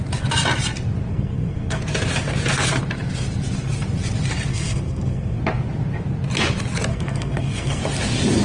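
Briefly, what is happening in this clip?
A cardboard shipping box being unpacked by hand: scissors cutting tape, cardboard flaps and a foam liner scraping, newspaper packing rustling. A few sharp clicks and knocks come through.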